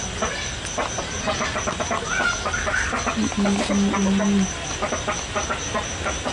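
Animal sounds: a quick run of short, clipped calls starting about a second in, over a faint high chirp of insects pulsing about four times a second.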